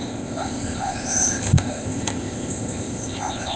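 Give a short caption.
Female bananaquit calling: short, thin, high chirps and a quick run of about five notes.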